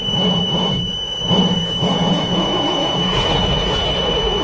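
Dump truck's carbureted gasoline engine being cranked over by the starter in the cold without catching, an uneven low pulsing under a steady high-pitched tone. The owner takes the failure to start for fouled plugs.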